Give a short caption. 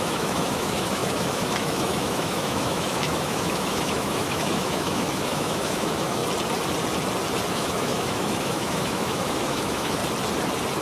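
Steady rainfall: an even hiss with scattered individual drops ticking.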